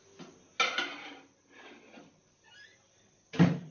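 A plate and metal wire stand clatter as they are set down inside a microwave oven, followed by a few lighter knocks. About three and a half seconds in, the microwave door thuds shut, the loudest sound.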